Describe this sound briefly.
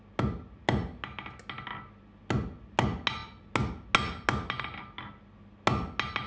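Hand hammer forging hot steel on an anvil.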